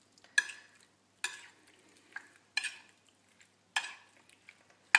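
A metal utensil stirring a salad of diced oranges and chopped hard-boiled eggs, clinking against the glazed ceramic serving dish about six times, roughly once a second, each clink fading quickly. The last clink, near the end, is the loudest.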